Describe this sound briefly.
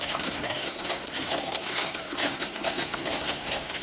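Carved Black Forest mechanical cuckoo clock ticking steadily, its escapement clicking faintly.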